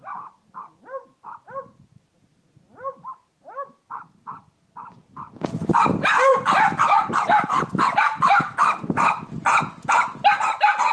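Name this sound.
hen and dog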